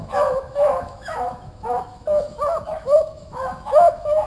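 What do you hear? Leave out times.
A pack of hunting hounds baying on a trail, many voices overlapping almost without a break.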